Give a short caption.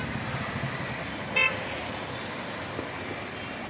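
Road traffic on a busy city street: cars and auto-rickshaws driving past.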